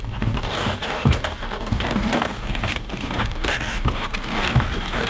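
Cardboard packaging inserts being pulled and folded out of a vacuum cleaner box: continuous rustling and scraping of card with many small knocks and clicks.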